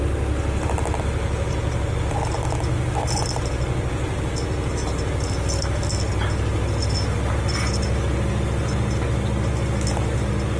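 Kitten playing with a feather wand toy: light, scattered rustles and clicks as it bats and bites the feathers. A steady low hum runs underneath.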